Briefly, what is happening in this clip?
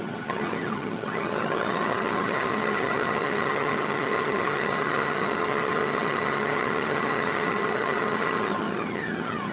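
Countertop blender running, puréeing cooked strawberries and raspberries into a coulis.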